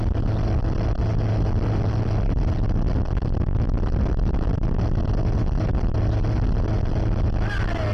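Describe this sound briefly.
Motorboat engine running steadily at towing speed, heard from aboard the boat under a loud, constant rush of wind and water.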